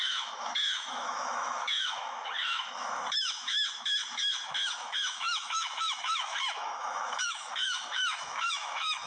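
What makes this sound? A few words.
bird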